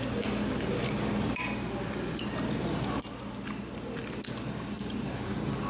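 A person eating from a bowl with wooden chopsticks: chewing, with a few sharp clicks of the chopsticks against the bowl, the loudest about one and a half seconds in.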